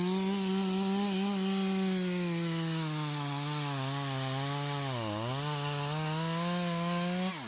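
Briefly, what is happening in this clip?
Stihl top-handle pruning chainsaw's two-stroke engine revving up and cutting crosswise through a log.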